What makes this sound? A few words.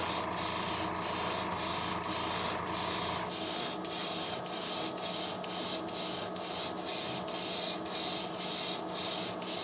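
airbrush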